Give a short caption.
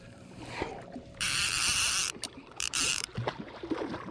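Baitcasting trolling reel buzzing loudly in bursts while a hooked lake trout is reeled in at the boat.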